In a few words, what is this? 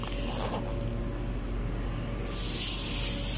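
hiss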